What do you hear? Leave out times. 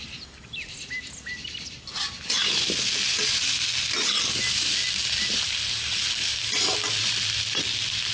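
Chopped vegetables sizzling loudly in hot oil in a kadhai, stirred with a metal spatula.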